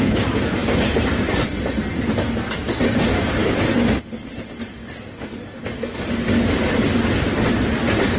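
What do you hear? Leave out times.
Passenger train running noise heard from an open coach window: steady rumble of wheels on the rails with irregular clattering knocks, as another express runs on the parallel track.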